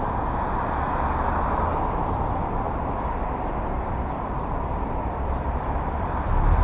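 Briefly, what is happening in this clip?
Street traffic: cars driving past one after another over steady road noise.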